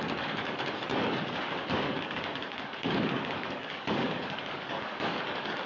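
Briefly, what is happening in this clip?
A 'batteria alla bolognese' daytime firecracker display: a rope-strung chain of firecrackers crackles steadily.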